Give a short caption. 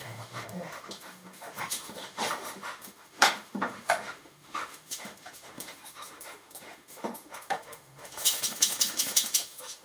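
Two dogs play-fighting on carpet: scuffling and mouthing.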